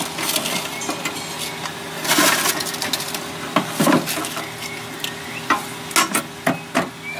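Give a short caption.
Food-plating handling sounds: scattered sharp clicks and knocks of a spoon and spatula on a ceramic plate and of a hand in a metal biscuit tin, with crisp rustling as krupuk crackers are taken out of the tin and laid on the plate.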